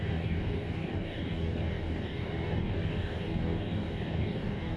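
Light airplane's piston engine and propeller running steadily in flight, heard from inside the cockpit as a constant drone.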